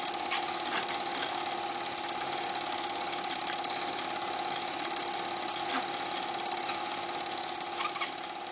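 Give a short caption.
8mm cine projector running: a steady whirr and hum over hiss, with occasional sharp clicks.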